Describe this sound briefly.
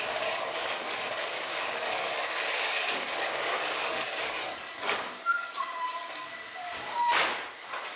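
Electric hand mixer running steadily as it beats pancake batter in a bowl, with a few sharp knocks.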